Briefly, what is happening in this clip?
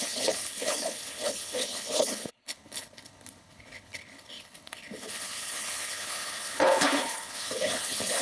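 Spice masala frying in an iron wok, sizzling while a steel spatula scrapes and clinks against the pan in quick strokes.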